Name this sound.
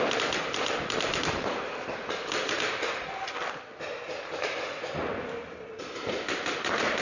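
paintball marker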